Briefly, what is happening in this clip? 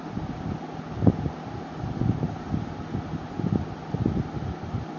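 Graphite pencil sketching on a paper drawing pad: irregular short strokes and scrapes as lines are drawn, over a steady fan-like hum.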